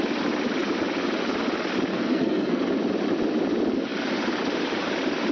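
Helicopter in slow flight heard from a camera outside the open cabin door: loud, steady rotor and engine noise with rotor wash buffeting the microphone in a rapid flutter. The helicopter is hovering and creeping forward with a person hanging on its hoist cable.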